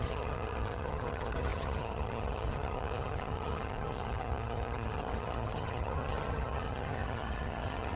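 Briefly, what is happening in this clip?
Wind rumbling on the microphone while a mountain bike is ridden.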